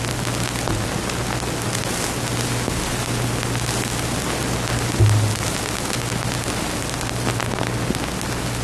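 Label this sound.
static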